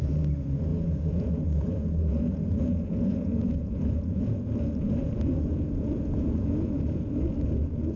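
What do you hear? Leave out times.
Wind buffeting and road rumble on a bicycle's handlebar-mounted camera as it rolls along a paved street, with a steady wavering hum over the rumble.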